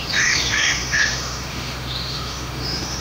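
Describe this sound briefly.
Small birds chirping faintly in the background.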